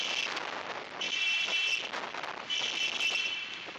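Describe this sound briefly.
Hurricane-force wind rushing and buffeting the microphone, loud and gusting.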